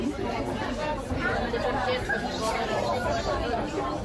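Chatter of many shoppers talking at once, overlapping voices with no single clear speaker, over a steady low rumble.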